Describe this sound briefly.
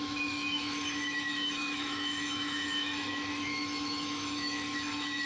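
Tyre changer's turntable running with a bare steel wheel clamped on it while a hand tool scrapes rust and dirt off the rim edge. A steady motor hum sits under a rough, uneven scratching.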